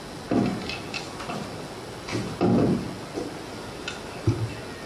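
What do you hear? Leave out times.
Handling noise at a lectern microphone as one speaker gives way to the next: irregular knocks and bumps.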